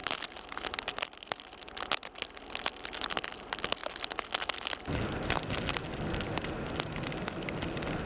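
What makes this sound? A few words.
wind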